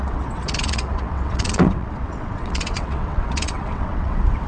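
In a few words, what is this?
ratchet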